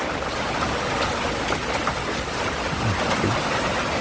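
Steady rain falling, an even hiss of water with no breaks.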